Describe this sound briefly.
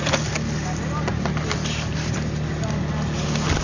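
Honda CRF dirt bike's single-cylinder four-stroke engine idling steadily while the bike lies on its side.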